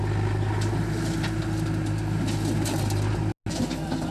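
Diesel tractor engine (Powertrac 439 Plus) idling with a steady low hum. About three and a half seconds in, the sound cuts out briefly and switches to a backhoe loader's engine running as its bucket tips soil.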